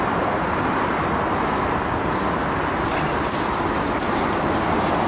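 A dog's claws ticking on a bare concrete floor as it moves off, a scatter of sharp clicks starting a little past halfway, over a steady background hiss.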